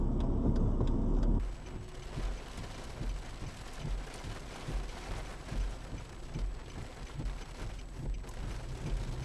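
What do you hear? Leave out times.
Road and engine rumble inside a moving car, picked up by a dashcam.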